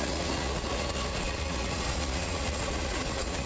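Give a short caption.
Freight cars rolling past close by: steel wheels running on the rails, a steady, loud, continuous noise.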